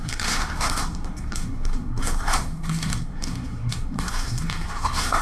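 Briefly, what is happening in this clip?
Trading-card pack wrappers and packaging crinkling and tearing as packs are opened by hand, in irregular rustles and sharp crackles.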